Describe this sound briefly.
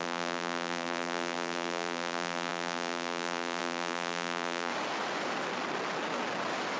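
Heavy wind rush over the microphone in the open cockpit of a Radical SR3 race car at speed. The engine's note lies faintly underneath, rising and falling with the throttle.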